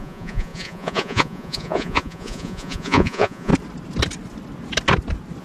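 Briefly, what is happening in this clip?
Irregular clicks, taps and light knocks from small objects being handled, with short stretches of soft scraping between them.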